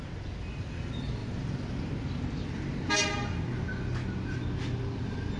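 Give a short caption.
Steady low rumble of street traffic with vehicle horns.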